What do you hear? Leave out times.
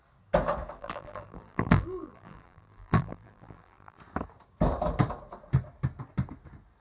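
Irregular thumps, knocks and scuffling of kids play-fighting, coming in several bursts with quiet gaps between them.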